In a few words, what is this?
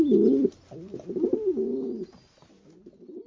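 pigeon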